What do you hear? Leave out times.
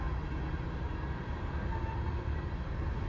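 Freight train tank cars rolling past: a steady rumble of steel wheels on the rails.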